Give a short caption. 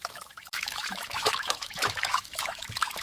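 Hands washing raw chicken wing pieces in a metal basin of water: irregular splashing and trickling in spells, with short lulls.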